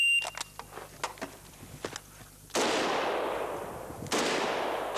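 Sa vz. 58 assault rifle firing two single shots about a second and a half apart, each ringing out and fading slowly. Just after the start there is a brief, very loud crack, and a few small clicks in between.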